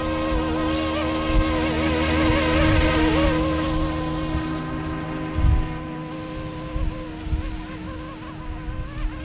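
YXZNRC F09-S electric RC helicopter hovering: a buzzing whine of motor and rotor blades whose pitch wavers, growing quieter after about four seconds. A brief low thump about halfway through.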